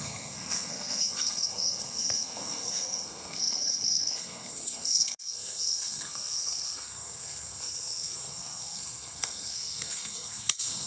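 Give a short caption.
Insects chirping in short, repeated high-pitched bursts over a steady outdoor background.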